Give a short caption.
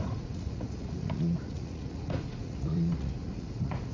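Salmon fillet frying in oil in a pan, a steady sizzle.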